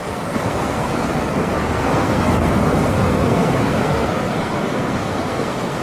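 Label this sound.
ocean waves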